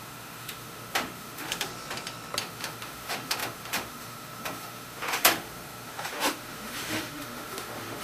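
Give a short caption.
Scattered clicks and taps of plastic and glass labware being handled under a steady hum.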